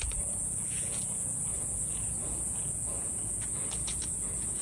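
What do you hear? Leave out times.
Steady high-pitched shrill of insects.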